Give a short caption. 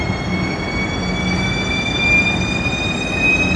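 Deutsche Bahn ICE electric train pulling away slowly, its traction electrics whining in a steadily rising pitch as it speeds up, over a low rumble of the train.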